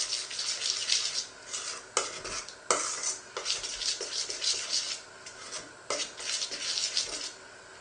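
A metal spoon stirring a liquid mixture in a stainless steel bowl, scraping around the sides in short bursts, with a sharp clink against the bowl every few seconds. The stirring stops near the end with one last clink.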